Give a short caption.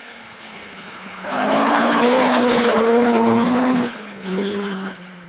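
Rally cars going by one after another on a gravel stage at full throttle: three loud passes, engines revving high, with pitch drops at gear changes and lifts. A car is heard approaching and dying away between passes.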